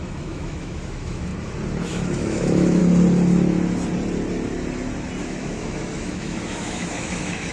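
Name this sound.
vehicle engine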